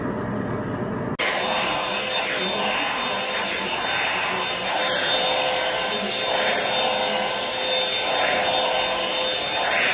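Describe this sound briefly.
Handheld hair dryer running steadily with a whine.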